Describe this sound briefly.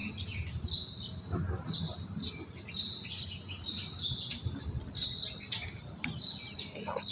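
Birds chirping.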